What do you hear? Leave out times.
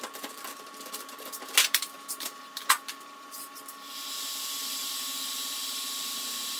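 Dent-pulling work on an aluminium bonnet: scattered light clicks and taps.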